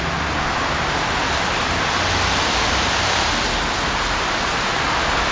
Coenhavenweg, Amsterdam, Nederland - Wasted Sound De Ring
The wasted sound of the Amsterdam ring road.
6 November 2019, 13:29